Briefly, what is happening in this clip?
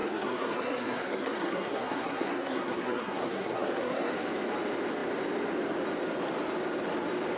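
Several G-scale model trains running at once on floor-level track: a steady rumble and clatter of wheels on the rails and their motors.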